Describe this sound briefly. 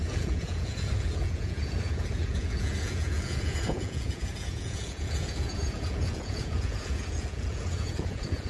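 Passenger coaches of a departing train rolling past on the rails.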